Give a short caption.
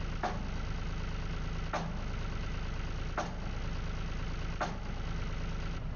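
John Deere tractor engine idling steadily.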